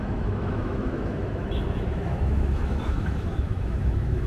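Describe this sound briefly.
Steady street traffic noise.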